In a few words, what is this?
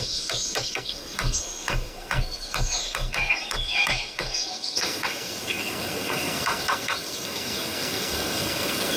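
bamboo knocking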